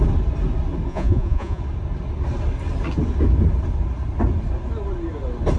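Sleeper train running on the rails: a steady low rumble with irregular sharp clacks of the wheels over rail joints.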